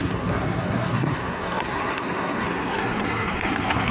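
Wind on the microphone: a steady rushing noise with low rumble, and a few faint short ticks in the second half.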